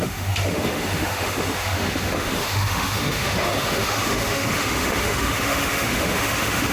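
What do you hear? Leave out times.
Heavy diesel earthmoving machinery running steadily.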